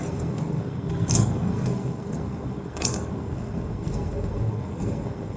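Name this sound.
dried lentils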